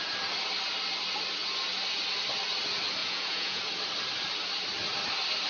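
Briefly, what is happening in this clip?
Large sawmill band saw running and cutting dry timber: a loud, steady hiss of the blade over a low motor hum.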